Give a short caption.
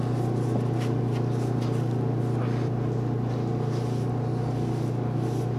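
Hands working wet felt into the pockets of a wooden template on a workbench: soft rubbing with a few light wooden knocks.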